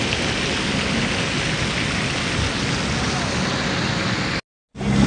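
Steady rushing background noise with no distinct events. Near the end it drops out completely for a moment, then returns with a low steady hum.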